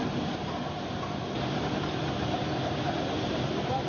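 Steady, loud machinery rumble of a working forge shop around a large counterblow hammer, with no distinct hammer blows.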